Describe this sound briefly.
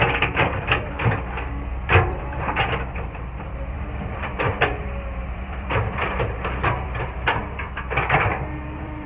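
Kobelco SK200 hydraulic excavator's diesel engine running with a steady low hum, while its bucket digs into dry, rocky soil with repeated clusters of sharp clanks, knocks and scrapes.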